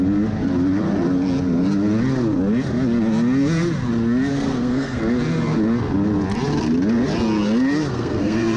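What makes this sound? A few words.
dirt bike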